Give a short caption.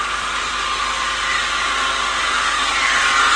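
Model train running on the layout: a steady whirring of the locomotive's electric motor and wheels on the rails, growing steadily louder.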